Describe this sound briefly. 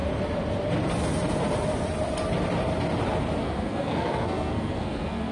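SMRT metro train on elevated track: the rumble and clatter of the wheels, with the traction motors' whine falling in pitch as the train brakes into the station.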